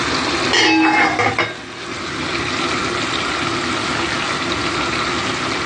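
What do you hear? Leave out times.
Meat cutlets sizzling steadily as they fry in oil in a frying pan.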